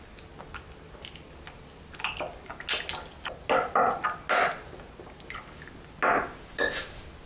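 Metal spoon stirring thick soybean-paste seasoning sauce in a small ceramic bowl, clinking and scraping against the bowl in short irregular strokes that start about one and a half seconds in.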